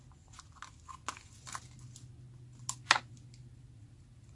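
Light, irregular clicks and taps of small plastic items being handled, with one sharper click about three seconds in, likely from nail-gel tubes and their caps, over a faint steady low hum.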